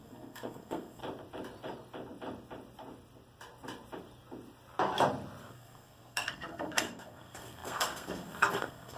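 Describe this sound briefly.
Collet nut being run down by hand onto an ER32 collet chuck in a bench tightening fixture.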